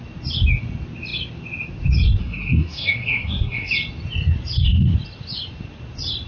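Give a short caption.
Songbirds chirping.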